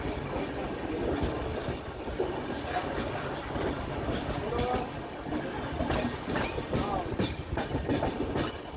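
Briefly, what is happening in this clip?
Passenger train running at speed, heard from an open coach door.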